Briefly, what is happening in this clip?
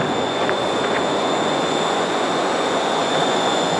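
Steady industrial machinery noise: an even rushing drone with a thin, steady high-pitched whine over it, unchanging throughout, with a couple of brief hisses.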